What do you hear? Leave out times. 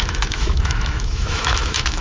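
Irregular rustling, crinkling and scraping of a line worker's clothing and gear as he works close against a wooden utility pole, with scattered sharp clicks and knocks.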